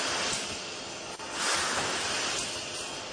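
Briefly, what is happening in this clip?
Food-factory machinery noise.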